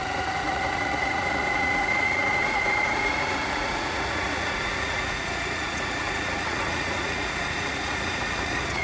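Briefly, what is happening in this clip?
Suzuki V-Strom DL1000's V-twin engine pulling on the move. Its pitch rises steadily as the bike gathers speed and drops sharply at each gear change, a few times over.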